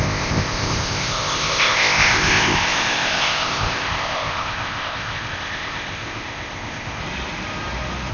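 Steady heavy rain, with a vehicle driving past on the wet road. Its tyre hiss swells and fades about one and a half to two and a half seconds in.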